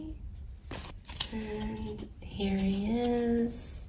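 A woman humming two short phrases, the second louder, with a rustle and scrape about a second in as a photocard is slid out of a taped plastic toploader.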